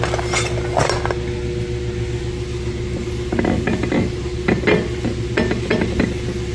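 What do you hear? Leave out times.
Plastic rice paddle scraping and tapping against a rice cooker's pot and a ceramic plate as cooked rice is scooped and served: scattered light clinks and knocks.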